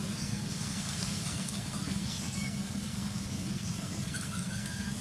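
Steady low outdoor rumble with a few faint, thin high chirps and whistles over it.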